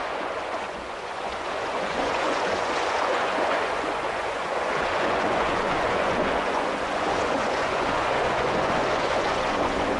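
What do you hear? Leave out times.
Opening of the slideshow's backing soundtrack: an even rushing noise fades in from silence and slowly swells.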